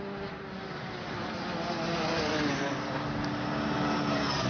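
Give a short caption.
Vehicles passing at full throttle.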